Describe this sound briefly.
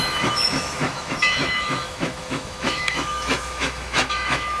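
Railroad passenger coaches and cabooses rolling past close by, their wheels clattering on the rails.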